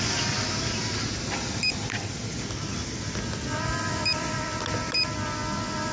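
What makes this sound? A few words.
drone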